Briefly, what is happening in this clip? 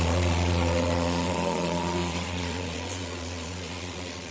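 Handheld thermal fogging machine with a pulse-jet engine, running with a loud, steady low drone while it sprays insecticide fog.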